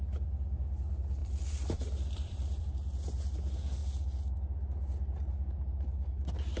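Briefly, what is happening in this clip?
Pickup truck's engine idling with a steady low rumble, heard from inside the cab. A few knocks and bumps come as a cardboard box is pushed in through the open door.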